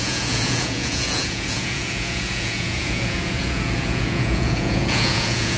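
Electric angle grinder grinding a metal pipe joint, throwing sparks. It is then lifted off and runs free with its whine slowly falling in pitch, and speeds back up with a rising whine about five seconds in.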